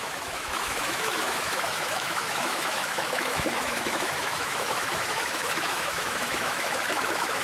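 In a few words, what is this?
stream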